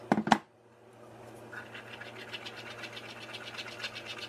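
A few sharp knocks as the blender jar is emptied into a wire strainer, then a wooden spoon scraping quickly and evenly round a fine-mesh wire strainer, pushing thick chile sauce through the mesh.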